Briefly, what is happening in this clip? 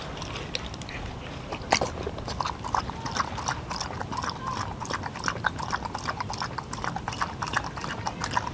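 A dog eating wet ground raw meat from a stainless steel bowl: irregular wet lapping, chewing and smacking, a steady stream of quick clicks.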